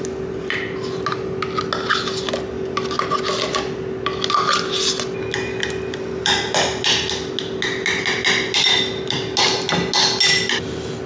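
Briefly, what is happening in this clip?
Metal spoon clinking and scraping against a glass bowl and jar: scattered taps while scooping jam.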